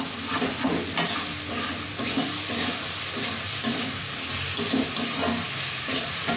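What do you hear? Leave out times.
A metal spatula scrapes and knocks around a metal kadai, stirring a thick fried-down onion-tomato masala.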